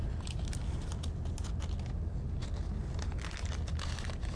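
Crinkling and rustling of packaging as a sterile suction catheter is handled in gloved hands, a scatter of small crackles, over a steady low hum.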